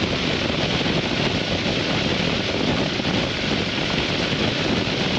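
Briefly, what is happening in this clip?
2003 Harley-Davidson V-Rod riding at a steady speed: a constant rush of wind over the microphone, with engine and road noise underneath and no change in pace.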